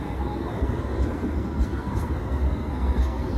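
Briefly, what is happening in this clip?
Alstom Citadis electric light rail tram running past close by.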